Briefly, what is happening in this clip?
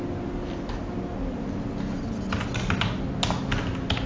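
Computer keyboard typing: irregular key clicks in short runs as a search term is typed in, over a faint steady hum.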